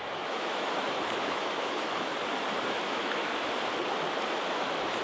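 Shallow creek running over a gravel bed: a steady rush of flowing water.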